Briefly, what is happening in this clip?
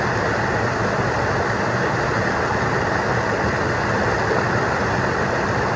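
Fast river water rushing over a rock ledge and breaking around a person standing in the current in waders: a steady, unbroken rush.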